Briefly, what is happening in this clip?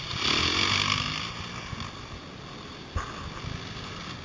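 Trail bike engines revving as riders climb a dirt track.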